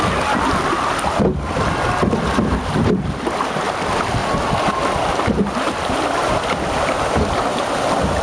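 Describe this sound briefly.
Water rushing and churning along a log flume's concrete trough under a moving ride boat, with wind buffeting the microphone, loud and steady throughout.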